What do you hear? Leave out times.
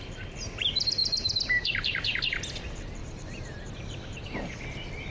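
Songbirds singing.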